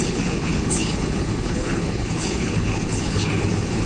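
Seoul Subway Line 2 train running on elevated track, heard from inside the car: a steady rumble of wheels on rail, with a low hum coming up about three seconds in.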